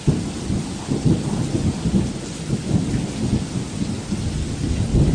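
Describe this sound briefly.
Steady rain with two long rolls of thunder.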